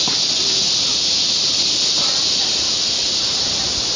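Steady, high-pitched drone of insects in the trees, with no break or change.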